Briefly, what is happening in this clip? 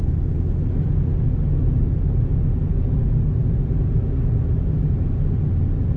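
Toyota Yaris heard from inside the cabin at track speed: engine and road noise, with the engine note changing pitch several times as the car accelerates and lifts.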